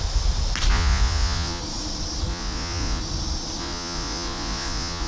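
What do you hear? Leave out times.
Pitched baseballs smacking into a catcher's leather mitt.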